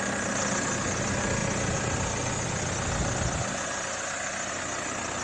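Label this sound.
tractor engine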